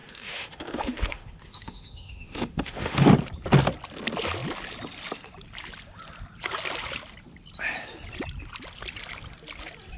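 Hooked catfish thrashing and splashing at the water's surface beside a kayak, in irregular bursts, the loudest about three seconds in.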